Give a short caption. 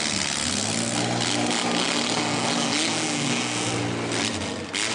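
Several demolition-derby mini truck engines revving hard at once, their pitches rising and falling as the trucks shove against each other in a pile.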